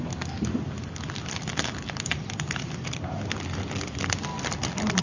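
Clear plastic wrapping crinkling in quick, irregular crackles as it is handled.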